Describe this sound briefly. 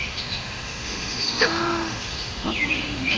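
Birds chirping repeatedly in short, sweeping notes.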